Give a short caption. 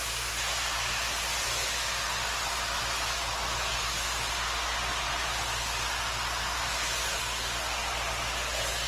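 Green-seasoned chicken pieces sizzling in a large aluminium pot over a gas burner: a loud, steady hiss with a low hum underneath.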